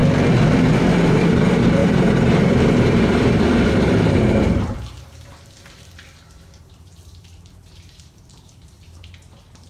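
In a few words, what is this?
jet ski engine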